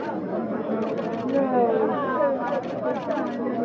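Overlapping voices chattering in the background, broken by bursts of rapid camera shutter clicks, a cluster about a second in and another near three seconds.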